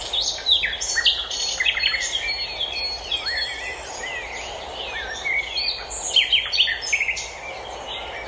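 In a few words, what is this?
bird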